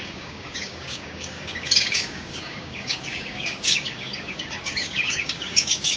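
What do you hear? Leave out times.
Pet budgerigars chirping and twittering.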